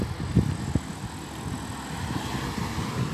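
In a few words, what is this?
car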